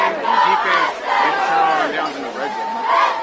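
Crowd of football spectators shouting and yelling, many voices overlapping.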